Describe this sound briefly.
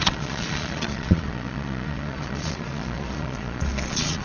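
Collector cards being handled: quiet rustling and sliding of card stock, with a couple of soft thumps as they are set down.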